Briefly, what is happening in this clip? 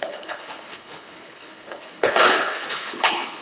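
Dishes and spoons being handled at a table: soft clinks and taps.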